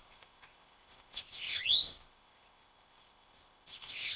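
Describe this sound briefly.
Bananaquits singing.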